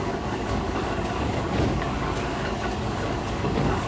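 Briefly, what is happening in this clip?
Steam-powered cider mill machinery running steadily as the Boomer & Boschert press squeezes juice from the apples, with a few sharp clanks.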